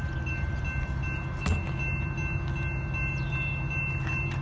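Low, steady rumble of an approaching diesel freight train, with a railroad crossing bell ringing as a steady high chime, and one sharp knock about two seconds in.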